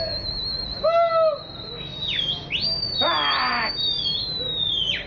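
People whistling to a flying pigeon flock: long, wavering high whistles that slide down and up, one after another. A short loud hooting call comes about a second in, and a rougher call around three seconds in.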